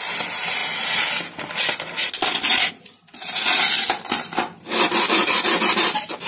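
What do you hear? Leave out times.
Hands rubbing and scraping XPS foam model-plane parts, a dry scratchy rubbing in several bouts.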